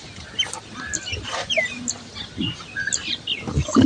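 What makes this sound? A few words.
bird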